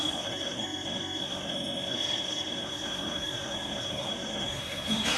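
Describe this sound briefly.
Industrial induction heating furnace line running: a steady machine noise with a low hum and a thin high steady whine.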